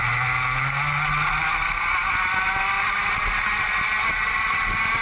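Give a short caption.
Rotax Max 125cc two-stroke kart engine at racing revs, heard close up on board the kart. Its pitch dips and climbs again a few times as the kart slows for corners and accelerates out of them.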